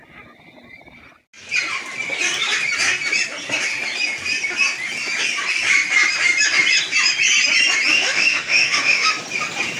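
A flock of 29-day-old ducks calling all together in a dense, continuous chatter of overlapping calls, which starts abruptly about a second in after a faint lull.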